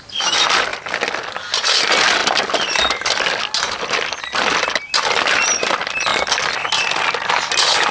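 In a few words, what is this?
ice cubes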